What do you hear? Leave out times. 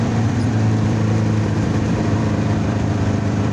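Dune buggy engine running steadily while driving, its pitch shifting now and then, with wind and road noise.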